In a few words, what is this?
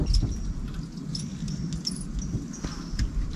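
boat seat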